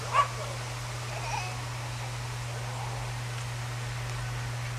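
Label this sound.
dog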